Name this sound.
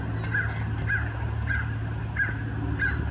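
bird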